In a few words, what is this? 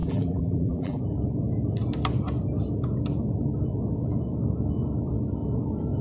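sewing machine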